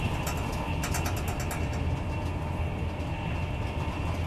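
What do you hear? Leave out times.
Steady running rumble and rail noise heard inside a Mark 4 coach of an InterCity 225 train travelling at speed.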